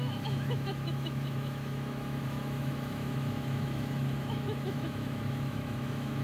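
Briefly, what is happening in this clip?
Outboard motor running steadily at towing speed, an even hum that doesn't change, over the rush of the boat's wake.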